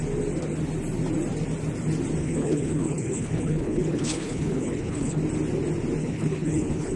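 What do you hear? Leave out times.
Domestic pigeons cooing continuously, their low warbling calls overlapping over a steady low hum.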